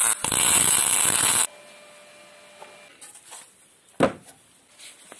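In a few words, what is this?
arc welder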